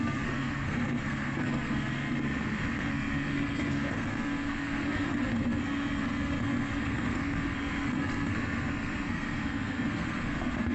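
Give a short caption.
Electric train running along the line, heard from inside the car just behind the driver's cab: steady rolling noise of wheels on rail with a low, even hum.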